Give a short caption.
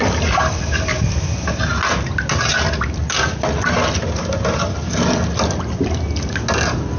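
A ladle stirring soup in an aluminium pot, knocking and clinking against the pot's sides a dozen or so times at irregular intervals, with the liquid sloshing.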